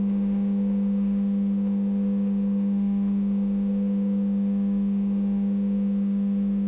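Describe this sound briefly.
Steady electrical hum from a 400 W probe-start metal halide lamp and its ballast as the lamp warms up.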